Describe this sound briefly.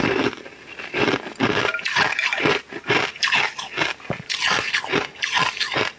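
Close-miked eating: chewing and crunching mouthfuls of dark purple cubes, with many short crackling crunches in irregular runs.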